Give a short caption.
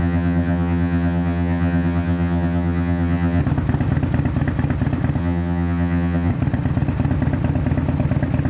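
Harley-Davidson Bad Boy's V-twin engine idling steadily with an even, rapid pulse, ready for a first ride.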